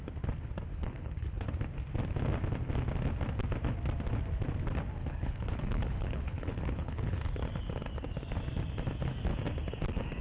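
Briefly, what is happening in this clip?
Aerial fireworks display in a rapid-fire barrage.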